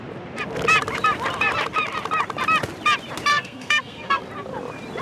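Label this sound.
animal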